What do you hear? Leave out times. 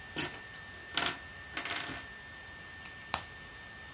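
Plastic K'nex connectors and rods clicking as they are handled and snapped together: about ten sharp, separate clicks at irregular intervals.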